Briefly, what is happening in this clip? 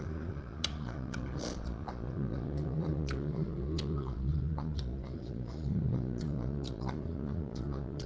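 Close-up chewing of slices of beef tripe, with many sharp, wet mouth clicks throughout.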